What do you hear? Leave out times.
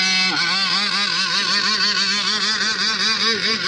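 40 cc two-stroke petrol engine of an RC speedboat running at high revs.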